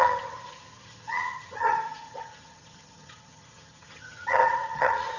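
Hunting hound barking in short, clear barks: a pair near the start, two or three about one and a half seconds in, and a pair near the end.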